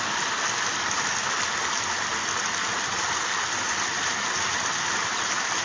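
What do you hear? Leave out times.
Steady, even hiss of water, unchanging throughout, with no separate splashes or knocks standing out.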